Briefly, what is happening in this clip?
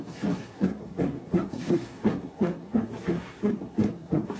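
Exhaust beats of an LMS Stanier 8F two-cylinder 2-8-0 steam locomotive getting a train under way, with steam hissing.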